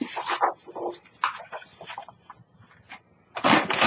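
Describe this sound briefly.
We R Memory Keepers Lucky 8 paper punch being pressed through cardstock while the sheet is slid and repositioned at the corner.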